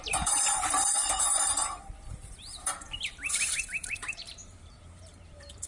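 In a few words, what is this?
running water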